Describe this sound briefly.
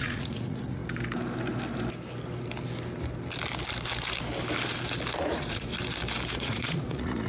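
Crinkling and rustling of instant cup noodle packaging: the plastic wrap and seasoning sachets of a Paldo Kimchi Wang Ttukkeong cup are handled, torn and shaken out over dry noodles, with scattered sharp clicks and taps.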